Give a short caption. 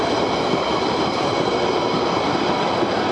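A steam locomotive whistle blows two blasts, a chord of several close tones.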